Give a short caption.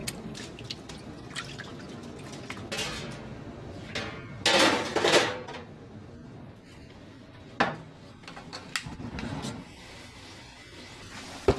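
Water splashing and pouring, with occasional clinks of dishes and pans.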